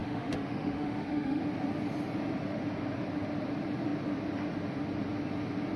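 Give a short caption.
Steady rumbling background noise.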